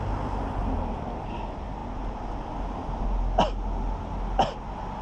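Outdoor street ambience with a steady low rumble. About three and a half seconds in come two short, sharp sounds about a second apart, each dropping quickly in pitch.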